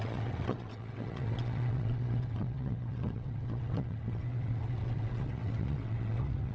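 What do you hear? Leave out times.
A vehicle's engine running on the road with a steady drone under road and wind noise.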